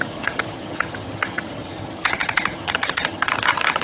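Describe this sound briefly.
AULA M75 mechanical keyboard being typed on.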